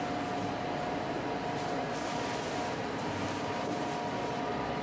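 Steady whir of a kitchen appliance fan with a steady humming tone, and one light knock about four seconds in.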